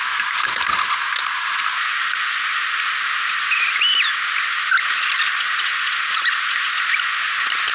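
A Dometic RV refrigerator being pushed and slid into its cabinet opening: scattered knocks and scrapes, with a couple of short squeaks about halfway, as the unit rubs and bumps against the opening, over a steady hiss.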